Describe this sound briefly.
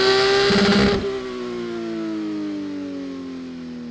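Porsche 718 GT4's 4.0-litre flat-six, breathing through stock headers, SOUL resonated over-axle pipes and a valved muffler with its valves held fully open, making a full-throttle dyno pull.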